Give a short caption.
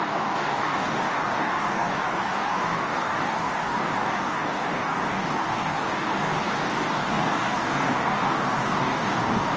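Scania R440 drawbar lorry's diesel engine running as the truck pulls slowly away and passes close by, over a steady road and traffic noise.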